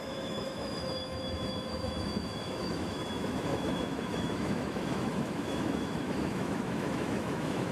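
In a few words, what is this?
train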